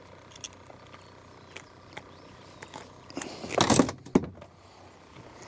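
Handling noises in an aluminum jon boat as a caught catfish and tackle are moved about: scattered light knocks and clicks, then a loud noisy burst of under a second about three seconds in, followed by one sharp knock.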